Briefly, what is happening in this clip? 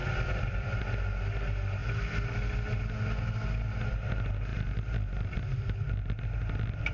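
Race car engine running hard at racing speed, heard from inside the cockpit, its note rising and falling slowly, with wind and rattle on the microphone.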